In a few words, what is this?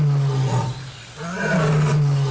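lion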